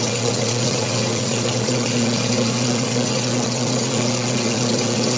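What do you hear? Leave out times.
Whirlpool top-loading washing machine filling with water: a steady rush of water into the tub over a low, even hum.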